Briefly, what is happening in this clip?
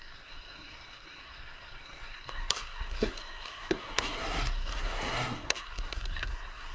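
Hatchet chopping and splitting wood on a chopping block: several sharp knocks.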